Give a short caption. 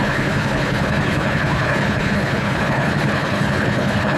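Air compressor feeding an airbrush, running steadily: a constant motor hum with a hiss of air over it.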